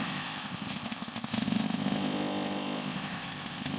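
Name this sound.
quad engine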